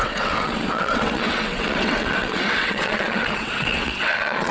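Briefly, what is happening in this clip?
Mountain bike running down a dirt bike-park trail: tyre noise and the bike rattling over rough ground.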